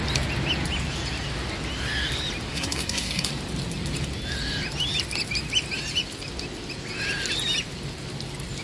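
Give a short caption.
Mute swan cygnets peeping: many short, high calls, repeated all through.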